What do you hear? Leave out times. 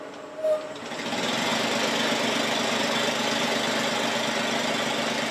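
BMW engine running on an automated test stand.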